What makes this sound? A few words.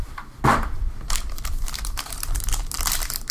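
card pack wrapper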